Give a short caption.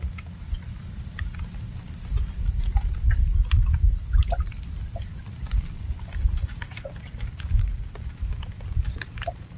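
Water lapping against the hull of a small wooden boat, with irregular soft knocks and low thumps and scattered small clicks.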